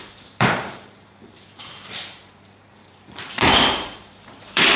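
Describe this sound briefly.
Heavy thuds of weights hitting the gym floor in two runs of three impacts, each run coming quicker as it goes, like a loaded barbell dropped onto a lifting platform and bouncing.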